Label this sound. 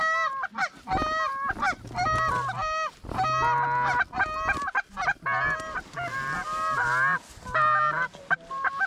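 goose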